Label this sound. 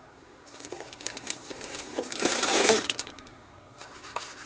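packaging wrap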